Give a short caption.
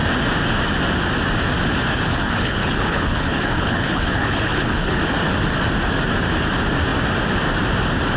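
Whitewater rapids rushing: a loud, even noise that doesn't let up.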